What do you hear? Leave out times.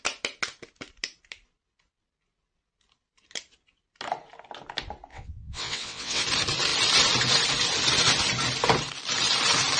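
Clear plastic wrapping crinkling and rustling under the hands in two long stretches, with small hard-plastic toy furniture pieces clicking and tapping against each other in between.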